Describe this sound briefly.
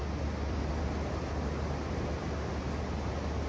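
Steady wash of ocean surf with wind noise on the microphone, an even hiss over a constant low rumble.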